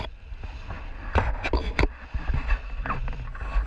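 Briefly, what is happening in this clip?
Airflow buffeting an action camera's microphone in flight under a tandem paraglider: a steady low rumble broken by frequent sharp pops and knocks.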